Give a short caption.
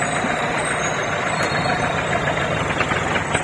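Off-road 4x4's engine working as it climbs a muddy slope, growing steadily louder as the vehicle nears and passes close.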